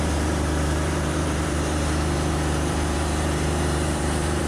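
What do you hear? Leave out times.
Wood-Mizer LT40 Wide portable bandsaw mill running while it saws a short apple log, its engine holding a steady note.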